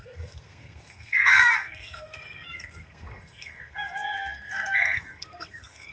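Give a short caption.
A rooster crowing and chickens calling, several separate calls.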